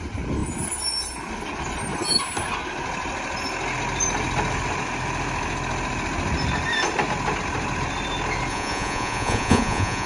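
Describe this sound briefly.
Side-loader garbage truck: the diesel engine runs as the truck pulls up to a wheelie bin.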